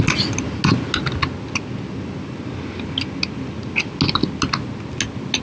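Computer keyboard typing: scattered, irregular key clicks, with a pause of about a second and a half in the middle and quicker keystrokes near the end.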